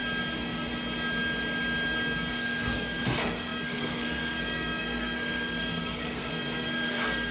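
Steady electrical hum with a few fixed tones. A short knock comes a little over three seconds in, and a fainter one comes near the end.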